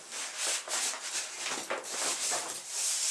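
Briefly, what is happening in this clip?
Cardboard packaging being handled: an inner box slid out of its cardboard sleeve and a cardboard insert lifted off a polystyrene tray, making scraping and rustling with small knocks throughout.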